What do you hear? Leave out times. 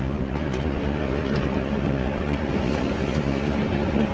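A car's engine hum and the rush of tyres and wind heard from inside the cabin while driving across desert sand in a sandstorm, steady throughout.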